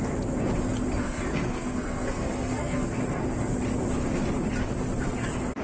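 Coach bus driving along a road, heard from inside the cabin behind the windshield: steady engine hum and road rumble. The sound drops out for a moment near the end.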